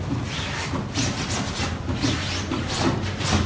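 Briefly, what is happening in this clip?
Cloth soaked in soapy water scrubbed back and forth over the padded fabric seat of a baby swing bassinet, in quick rubbing strokes.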